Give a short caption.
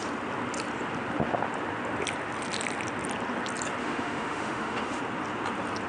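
A person eating by hand: chewing and mouth sounds, with fingers mixing rice against a steel plate. Small clicks are scattered over a steady background hiss.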